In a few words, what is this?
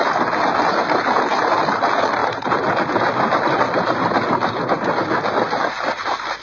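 rattle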